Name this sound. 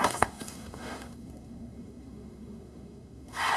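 book page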